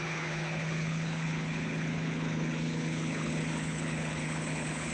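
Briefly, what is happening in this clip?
Diesel engines of heavily loaded sugarcane trucks pulling up a steep climb: a steady low engine drone with tyre and road noise as one truck passes close by and another labours up towards the microphone.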